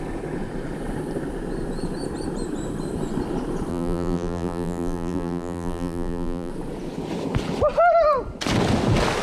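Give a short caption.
Shallow creek water flowing and rippling in a steady rush.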